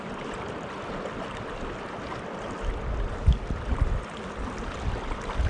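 Rio Grande river water flowing, a steady rush. Low buffets of wind on the microphone come about three seconds in and again near the end.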